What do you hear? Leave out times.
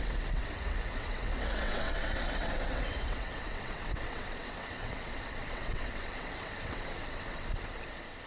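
Night insects, likely crickets, trilling steadily in high thin tones.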